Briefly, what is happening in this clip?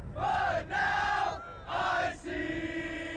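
A huddle of young men loudly singing a team chant together, in phrases broken by short pauses.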